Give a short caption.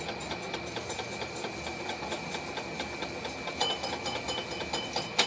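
Old engine lathe running and cutting metal, with a steady high whine that shifts pitch a few times.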